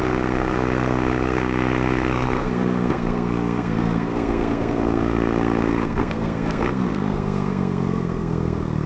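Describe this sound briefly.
Bajaj Pulsar NS200's single-cylinder engine, ridden through an underbelly exhaust opened up for loudness.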